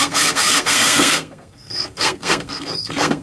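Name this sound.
power drill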